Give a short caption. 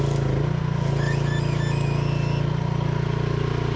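Small engine of a micro excavator running steadily at working throttle. Its note dips briefly several times as the hydraulics take load while the arm digs.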